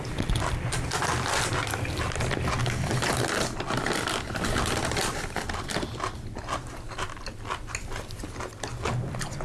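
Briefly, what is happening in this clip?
Close-miked eating of pasta.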